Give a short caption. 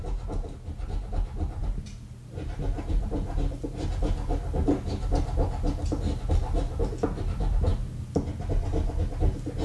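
Round metal scratcher tool scraping the latex coating off a Lucky 7's scratch-off lottery ticket in many short, repeated strokes, over a steady low hum.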